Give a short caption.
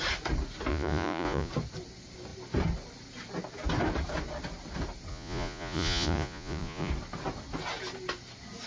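Household items being rummaged through and sorted into a cardboard box: repeated knocks, clatters and rustles as things are picked up and dropped.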